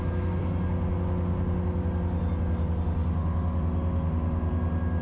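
Ventrac 4500Z compact tractor's diesel engine running steadily under load, with the 72-inch finish mower deck working through tall grass. Heard from inside the cab as an even low drone with a fine regular pulse.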